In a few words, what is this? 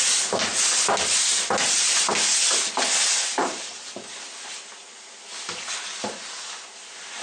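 raincoat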